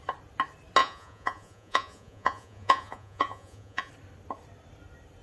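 A spatula knocking against the rim of a ceramic bowl while yogurt is scraped out of it into a steel pot: about a dozen sharp knocks, roughly two a second, each with a short ring, stopping about four seconds in.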